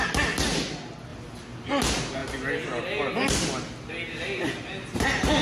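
Boxing gloves punching focus mitts in sharp smacks. There is a quick run of three right at the start, single hits about one and a half and three seconds in, and two more in quick succession near the end.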